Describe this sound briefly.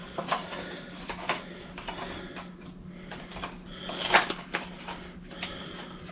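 Fishing-lure packaging being handled by hand: scattered clicks and rustles of plastic and card.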